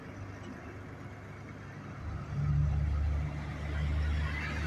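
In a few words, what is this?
crane engine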